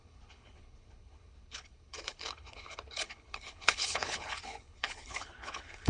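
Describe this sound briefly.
Scissors cutting paper and paper being handled: scattered snips and rustles after a quiet start.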